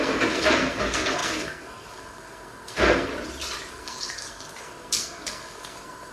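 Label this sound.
kitchen tap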